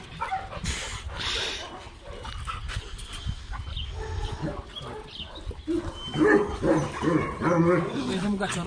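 Several dogs vocalizing as they play, wrestle and jump up at a person.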